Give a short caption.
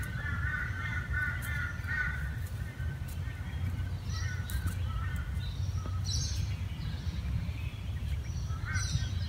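Wild birds calling.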